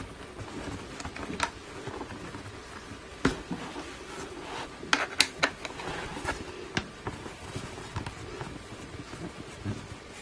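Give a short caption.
Irregular small clicks, taps and scrapes of a screwdriver and hands working the screws out of a tritium exit sign's casing, with a few louder knocks.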